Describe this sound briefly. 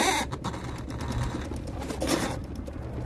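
Electric drum-type drain-cleaning machine running, its rotating cable fed by hand into a kitchen drain-stack cleanout to clear a kitchen backup. A steady low motor hum.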